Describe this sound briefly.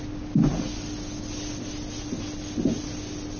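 Whiteboard eraser rubbing across a whiteboard in a few short strokes.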